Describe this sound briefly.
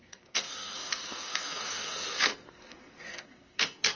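Sony SL-100 Betamax VCR's cassette basket and loading mechanism at work.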